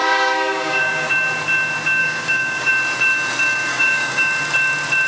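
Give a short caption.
Locomotive air horn on the lead BNSF ES44AC of an approaching coal train, sounding two long blasts.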